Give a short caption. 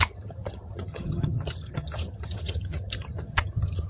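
Close-miked wet chewing of egg curry and rice: a dense, irregular run of sharp wet mouth clicks.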